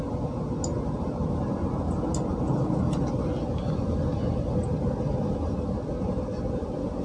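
A few faint clicks from handling a spring-loaded desoldering pump, spread over the first half, above a steady low hum.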